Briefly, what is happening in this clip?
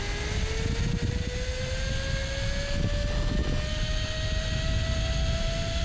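Zip-line trolley pulleys whining as they run along the steel cable.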